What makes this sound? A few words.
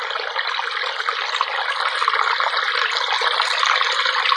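water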